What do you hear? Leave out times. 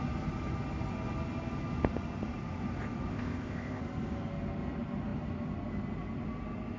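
SNCB M6 double-deck electric train pulling out, its traction motors whining in several tones that rise slowly in pitch as it accelerates, over a steady rumble.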